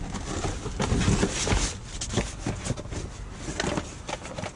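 Papers, cardboard and other trash being rummaged through by gloved hands: irregular rustling and crinkling with scattered knocks and thumps, busiest in the first couple of seconds.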